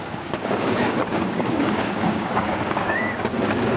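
Wind buffeting the microphone over a noisy harbour crowd, cut by three sharp bangs of daytime firework shells bursting, the last and loudest near the end.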